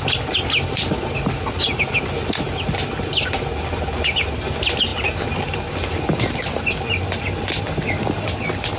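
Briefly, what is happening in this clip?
A flock of white broiler chickens making soft clucks and many short, high peeps scattered throughout.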